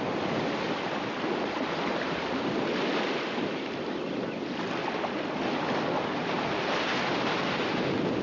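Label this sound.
surf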